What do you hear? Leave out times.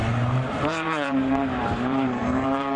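Peugeot 206 rally car's engine.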